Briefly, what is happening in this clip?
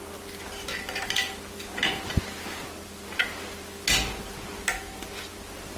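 Irregular clicks and clacks of gun parts being handled as a PT-1 buttstock is fitted to a Vityaz-SN submachine gun.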